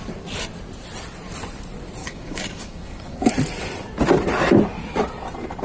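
Antennas and cable being handled and packed into a cardboard box: light rustles and taps. One sharper knock comes about four and a half seconds in, as the blue dome antenna is set down in the box.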